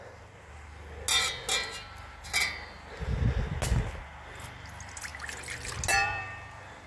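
Crowberry juice poured from a stainless steel pot into a stainless steel bowl, with a short splashing pour about three seconds in. Metal clinks and rings as the two vessels touch: a few light clinks before the pour and the loudest clink about five and a half seconds in, as the pot is set down.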